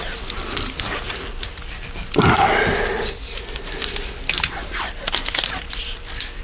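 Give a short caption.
Black tape being pulled off its roll and wound tightly around a rifle stock and receiver. There are several loud peeling rips spread through, each as a length comes off the roll, with rustling and clicks of handling between them.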